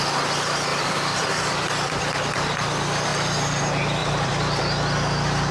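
Radio-controlled stock trucks racing on a dirt track: a steady wash of motor and tyre noise over a low hum, with about five sharp clicks in quick succession around one and a half to two and a half seconds in.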